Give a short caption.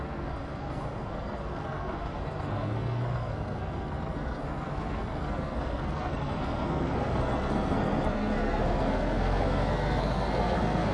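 Heavy lorry diesel engines running as tractor units drive off one after another.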